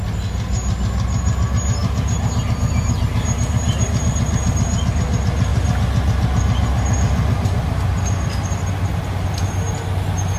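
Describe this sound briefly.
Diesel locomotive engine running with a low, pulsing rumble as it moves slowly along the track.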